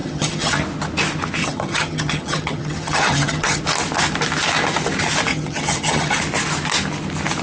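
Soft, irregular rustling and crinkling of polymer banknotes, a paper challenge card and a clear plastic envelope being handled, with many small ticks and crackles.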